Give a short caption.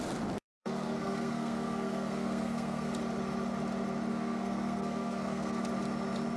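Zero-turn riding mower's engine running steadily.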